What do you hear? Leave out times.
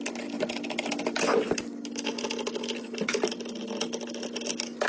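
Irregular light clicks and taps of a screwdriver and small metal Torx screws being worked out of a Milwaukee portable bandsaw's throat plate and handled.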